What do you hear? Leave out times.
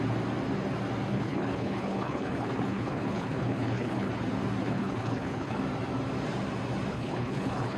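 New York subway train running through the station: a steady loud rumble with a low hum.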